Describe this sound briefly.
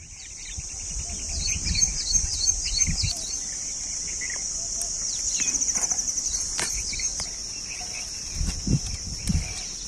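Outdoor field ambience: a steady high-pitched insect drone with birds chirping over it. Soft rustles and knocks come now and then from hands picking beans among the plants.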